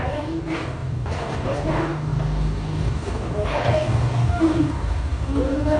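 Indistinct voices in short, separate stretches over a steady low hum, with no clear words.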